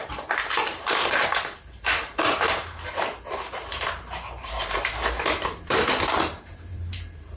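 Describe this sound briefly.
Scissors cutting open the paper inner bag of a cocoa powder carton: irregular bursts of paper and cardboard crinkling.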